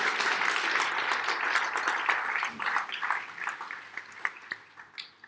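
Audience applauding, strong at first, then thinning to a few scattered claps and stopping about five seconds in.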